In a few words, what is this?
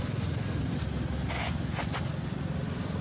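ambient noise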